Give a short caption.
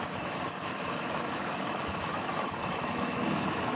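Metal lathe running steadily while turning a steel gearbox input shaft, a mechanical whir with several steady tones.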